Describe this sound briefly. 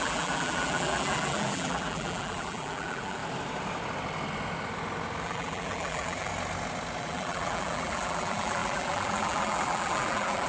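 Diesel engines of Unimog off-road trucks running under load as they crawl through a muddy trial course.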